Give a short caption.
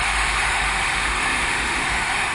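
Motocross bike engine, recorded on the bike itself, pulling hard with its pitch climbing and dropping at each gear change, over a heavy rush of wind on the microphone.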